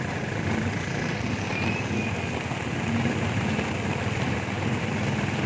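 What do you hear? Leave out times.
Motorcycle engine of a tricycle running steadily while riding, with heavy rain falling all around.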